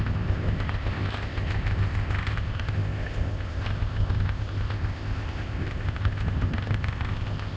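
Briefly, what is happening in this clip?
Driving through heavy rain on a waterlogged road: a steady low rumble of wind and road noise under a dense crackling hiss of rain and tyre spray.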